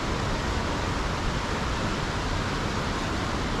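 Steady rushing noise of surf breaking along a sandy beach.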